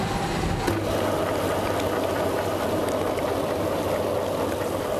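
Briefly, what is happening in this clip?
Electric meat mincer set up as a sausage stuffer, its motor running with a steady hum as minced pork is fed through into the casing.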